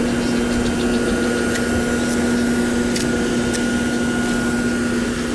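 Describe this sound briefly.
Vacuum cleaner motor switched on.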